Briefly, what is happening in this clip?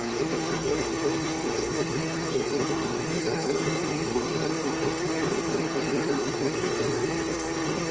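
Compressor of a vintage Westinghouse AC051M7Q7 5,000 BTU window air conditioner running steadily, a loud even hum that does not change; the owner thinks it is a reciprocating compressor.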